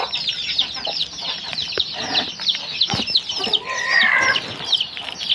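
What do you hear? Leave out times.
A flock of chicks and young chickens peeping without pause in a dense stream of high, falling cheeps, with the odd lower cluck. Scattered sharp taps come from beaks pecking at mash on a plastic plate.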